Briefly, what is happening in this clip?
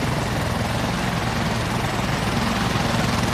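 Sikorsky S-76 helicopter running on the ground with its rotors turning: a steady rotor and engine din with a thin high turbine whine over it.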